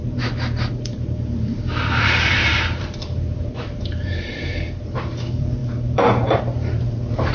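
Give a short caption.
Low steady hum under faint handling noises and breath-like hisses.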